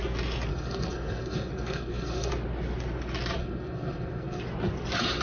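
A fillet knife sliding flat along a cutting board under a sea robin fillet, scraping the skin away from the flesh; faint scraping, with one sharp tap near the end.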